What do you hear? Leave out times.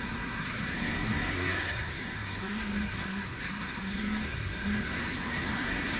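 ATV engine running at varying throttle, its pitch rising and falling as the rider works along the trail.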